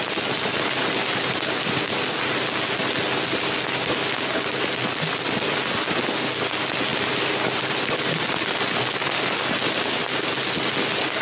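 Old-film crackle effect: a faint steady hiss with irregular clicks and pops.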